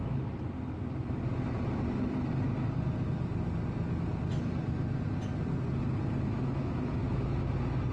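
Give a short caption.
Mercedes-Benz articulated city bus heard from inside while under way: a steady low drone of drivetrain and tyre noise.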